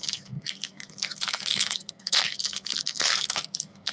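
Foil trading-card pack wrapper crinkling as it is handled and torn open by hand, in irregular crackles that are loudest a little past two seconds and again just past three.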